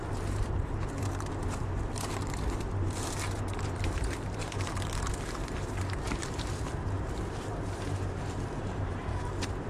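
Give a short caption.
Scattered scrapes, clicks and crunches of footsteps on rock and dry brush, over a steady low rumble.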